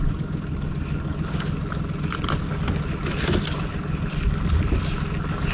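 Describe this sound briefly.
Steady low hum on a small aluminum fishing boat.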